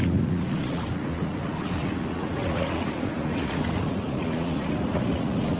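Flip-flop footsteps splashing through ankle-deep floodwater, a few splashes standing out, over a steady wash of wind noise on the microphone.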